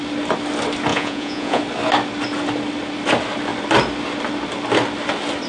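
A clear plastic clamshell container being opened and handled, with scattered crackles and clicks of stiff plastic, the sharpest snap about three and a half seconds in. A steady low hum runs underneath.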